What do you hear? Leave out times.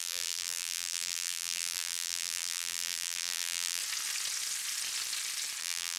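Stuffed mussels coated in a wet spice paste deep-frying in hot oil.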